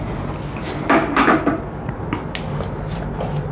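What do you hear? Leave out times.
Whiteboard eraser rubbing over a whiteboard as it wipes it clean, a steady scrubbing.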